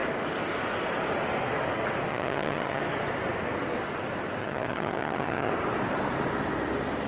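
Street traffic, mostly motorbikes with some cars, passing in a steady, even rush.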